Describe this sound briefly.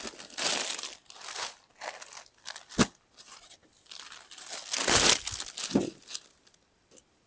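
Crinkling and rustling from something being handled, in irregular bursts.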